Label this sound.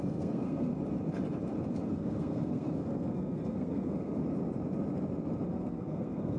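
jet engine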